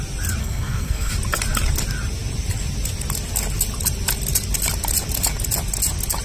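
Mesh fish trap being lifted and shaken with a fish caught in it: irregular clicks, taps and rustles of the net and its frame, coming thicker in the second half.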